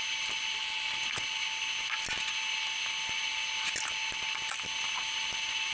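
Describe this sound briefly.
Scattered light clicks and taps of a small power-supply circuit board and loose capacitors being handled and turned over on a work mat, over a steady background hiss.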